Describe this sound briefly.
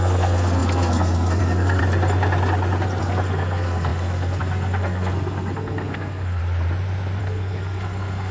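Komatsu D37P crawler bulldozer's diesel engine running steadily at working speed.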